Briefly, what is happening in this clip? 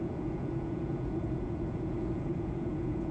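Steady cabin noise of a Boeing 737-800 in descent, heard from a window seat beside the wing: the even rush of its CFM56-7 turbofan engines and the airflow, with a low steady hum and a few faint steady whines over it.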